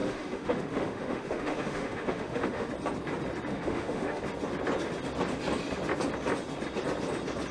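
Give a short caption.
1920 steam yard-switcher locomotive running along the track, heard from its pilot: steady wheel-and-rail running noise with a rapid clickety-clack.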